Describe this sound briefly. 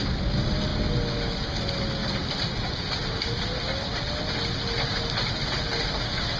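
Heavy rain falling steadily, with a couple of low rumbles of thunder.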